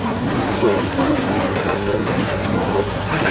Strada Michael Weiss, Brașov, Romania - 2020 Christmas in Brasov, Transylvania, Crowded Main Street
A crowded main street on Christmas. In the distance a church bell rings for the hour. Recorded with Superlux S502 Stereo ORTF mic and a Zoom F8 recorder.